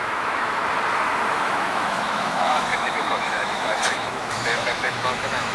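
Twin jet engines of a Boeing 767-200ER at takeoff power as it climbs out, heard from a distance as a steady rushing noise that swells slightly. People's voices come in over it about halfway through.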